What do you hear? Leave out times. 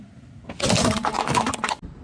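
Car tyre rolling slowly over piles of small brittle objects and crushing them: crackling and crunching in several separate bursts.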